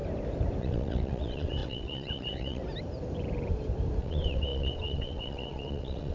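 A wild bird calling in two runs of quick, evenly spaced chirps, over a steady low background rumble.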